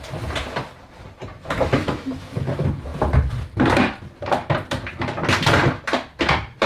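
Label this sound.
handling noise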